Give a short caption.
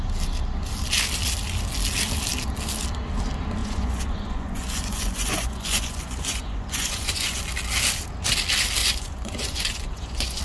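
Thin plastic bag crinkling and rustling as a spoon scrapes and smears thick chunky peanut butter across it, in irregular strokes.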